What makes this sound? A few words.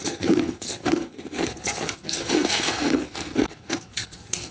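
ice chewing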